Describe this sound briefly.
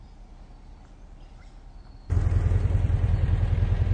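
Birds chirping over a quiet outdoor background.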